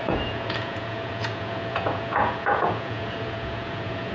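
Steel barn-door hanger strap and roller being handled and fitted against a wooden door: a run of light metal clicks and knocks on wood in the first three seconds, the loudest pair a little past halfway.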